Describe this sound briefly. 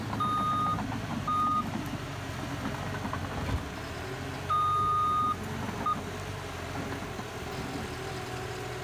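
Caterpillar crawler dozer's diesel engine running steadily while it works.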